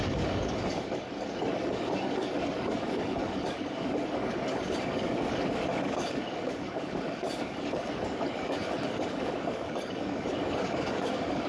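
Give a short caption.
Passenger train coach running along the track, heard from its open door or window: a steady rumble of wheels on rail with frequent clicks and clacks over rail joints.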